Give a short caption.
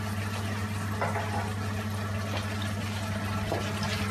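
Vegetable curry sizzling faintly in a frying pan as a metal spoon scoops it out, with a few scrapes and knocks of the spoon against the pan and bowl.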